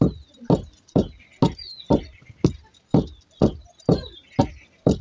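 Long wooden pestle pounding rice into flour in a mortar by hand: a steady run of about eleven dull thuds, roughly two a second.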